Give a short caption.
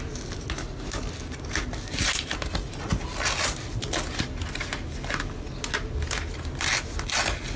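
Cardboard packaging band being handled and worked off a bundle of socks: irregular rustling and crinkling with scattered light clicks.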